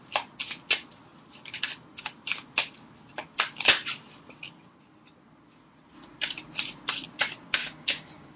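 Tarot cards being handled and laid out: a string of sharp, irregular card snaps and clicks, with a pause of about a second and a half around four and a half seconds in.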